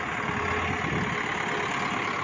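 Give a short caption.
Motor grader's diesel engine running as the machine passes close by, its blade scraping through loose gravel.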